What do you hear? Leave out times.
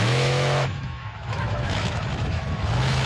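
Monster truck engine revving hard as the truck drives the dirt arena.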